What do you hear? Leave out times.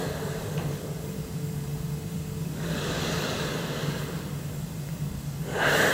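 A man breathing slowly and deeply through the nose while holding a yoga pose.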